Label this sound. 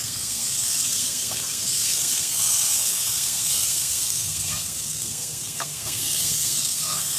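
frying food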